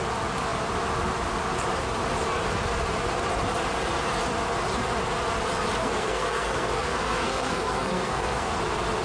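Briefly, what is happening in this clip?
Buckfast honeybees buzzing at the hive entrance: a steady hum of wingbeats from many bees flying in and out.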